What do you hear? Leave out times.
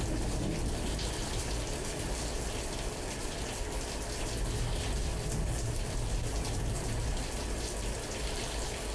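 Steady rain falling, with many individual drops ticking close to the microphone.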